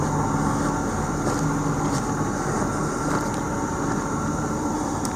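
Log loader's diesel engine running steadily with an even low hum, heard from inside the operator's cab.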